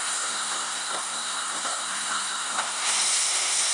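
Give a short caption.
Steam hissing from the open cylinder drain cocks of NER Class J72 0-6-0T tank engine No. 69023 as it moves slowly through the yard.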